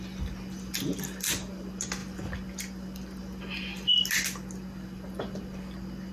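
Crab leg shells cracking and snapping as they are broken apart by hand: scattered short cracks and clicks, the loudest pair about four seconds in. A faint steady low hum runs underneath.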